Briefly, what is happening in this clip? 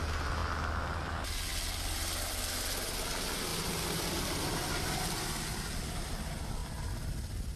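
HH-60G Pave Hawk helicopter flying overhead: steady rotor and turbine engine noise.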